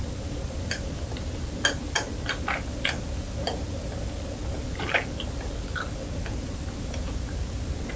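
Close-up chewing of small anchovies: a quick run of sharp, crisp clicks a second or so in, a few more over the next seconds, then only faint ticks over near silence.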